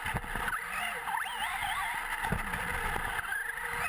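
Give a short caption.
Electric motor and gearing of a Traxxas Slash 4x4 RC short-course truck whining, the pitch sweeping up and dropping again and again as the throttle is worked, heard on board the truck. Tyre noise on dirt runs underneath, with scattered knocks from bumps and landings.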